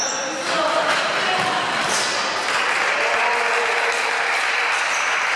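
Echoing din of a futsal match in play in a sports hall: a dense, steady noise of play with a few sharp knocks of the ball being kicked and brief shouts from the players.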